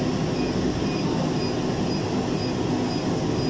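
Cynosure Elite hair-removal laser running during treatment: the steady whir of its cooling fan, with faint short high beeps about twice a second as it fires pulses.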